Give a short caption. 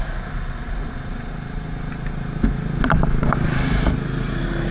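Motor scooter running along the road at a steady speed, its engine and the wind and road noise making a steady rumble.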